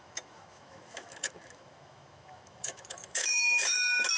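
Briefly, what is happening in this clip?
Playground tubular chimes: hanging brass balls knocked against upright metal tubes, each strike ringing on as a clear tone.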